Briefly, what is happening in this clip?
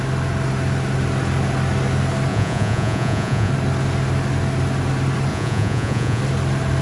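An engine running steadily: an even, unbroken drone with a strong low hum.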